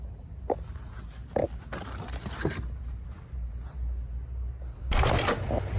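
Footsteps of someone walking on a garden path: two sharp steps about a second apart, then louder crunching, scuffing steps about five seconds in.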